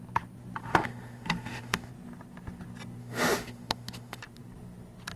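Scattered light clicks and taps of a laptop's plastic lid and screen panel being handled and set in place, with one short breathy rustle about three and a half seconds in.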